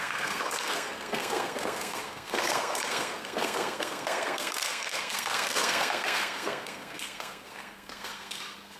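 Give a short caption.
Several sharp thuds, each closing a short loud stretch over a low rumble.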